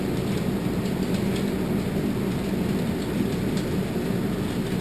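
Steady low background noise, room tone, with a few faint ticks.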